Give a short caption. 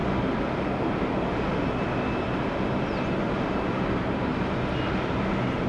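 Jet airliner engines running steadily: an even rushing noise with a few thin, high whining tones held over it, at a constant level.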